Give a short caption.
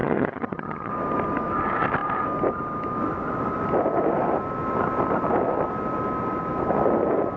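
Wind buffeting an action camera's microphone in paraglider flight.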